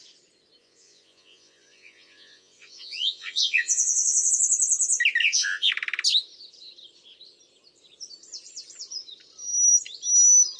Wrabness Sound Safari
This is a 'sound safari' recorded at Wrabness Essex Wildlife Trust Nature Reserve, UK. The recording was made on the morning of 29/04/2022. This features some of the birds encountered, which are listed below with approximate timings:
00:00 Blackcap and Great Tit
01:28 Lesser Whitethroat
02:00 Common Whitethroat
02:46 Nightingale
03:42 Chiffchaff
04:52 Nightingale
07:07 Great Tit
The nightingales are different individuals heard at different locations.
Other species in the background include pheasant, green woodpecker, moorhen, wood pigeon and others.
Recorded with a parabolic mic and Zoom F6.
bird, birdsong, field-recording